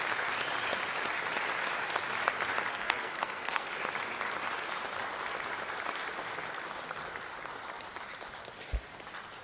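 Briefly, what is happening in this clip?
A concert-hall audience applauding steadily.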